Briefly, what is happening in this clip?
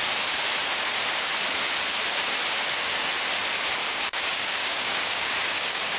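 Waterfall: falling water rushing steadily and evenly, with a bright hiss from the spray.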